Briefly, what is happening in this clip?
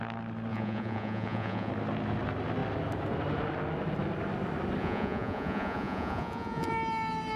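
Bell UH-1 Huey helicopter running loud and steady, its pitch sagging as it passes overhead.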